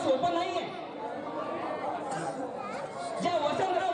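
A man's speech delivered through a microphone.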